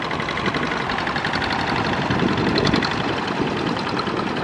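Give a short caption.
Two-wheel walking tractor's single-cylinder diesel engine running steadily under load while its cage wheels churn through flooded paddy mud and water.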